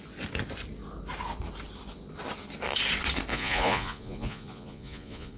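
Paper pages of a softcover book being turned, a few soft rustles with the loudest swishes about three to four seconds in.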